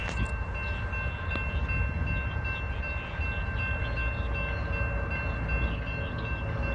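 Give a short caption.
Union Pacific intermodal freight train rolling through a grade crossing: a steady low rumble from the train.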